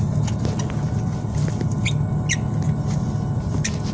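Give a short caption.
Steady machine hum in a lab room, with scattered clicks, taps and knocks as baby macaques climb about a plastic incubator.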